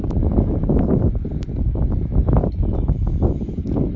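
Sailcloth of a bunched, tied-up headsail rustling and flapping close to the microphone in the breeze, with wind buffeting the microphone, as an uneven, fluttering noise.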